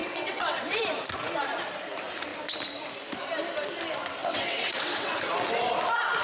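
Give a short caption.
Floorball game in a reverberant sports hall: players and spectators shouting, with sharp clacks of sticks striking the plastic ball.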